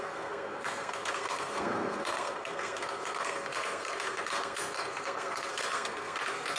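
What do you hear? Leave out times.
Hands fitting a beam splitter onto a slit lamp and turning its knurled thumb screw.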